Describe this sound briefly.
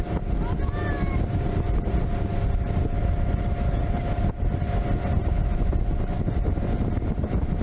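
Motorboat engine running steadily at speed while towing a tube, with wind on the microphone and water rushing past.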